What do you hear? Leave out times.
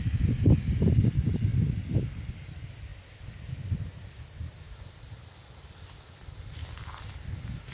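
Insects in the grass singing in a steady, unbroken high trill.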